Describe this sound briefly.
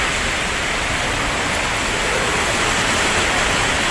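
Typhoon wind and heavy rain, a steady rushing hiss.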